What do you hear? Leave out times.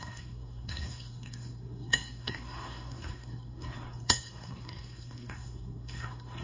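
A spoon stirring chicken pieces through a thick yogurt marinade in a glass mixing bowl: soft wet squelching and scraping, with four sharp clinks of the spoon against the glass that ring briefly.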